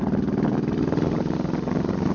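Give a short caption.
A Honda Shadow Spirit 1100's V-twin engine running while the motorcycle is ridden, mixed with wind rushing over the microphone.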